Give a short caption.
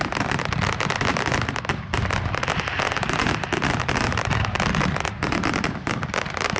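Aerial fireworks display: a dense, continuous barrage of shell bursts, the bangs overlapping one another with no break.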